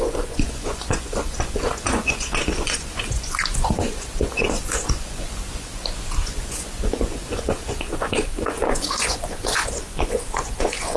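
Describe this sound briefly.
Eating sounds: biting into and chewing desserts, with many short crisp crunches and clicks throughout and a few louder bites.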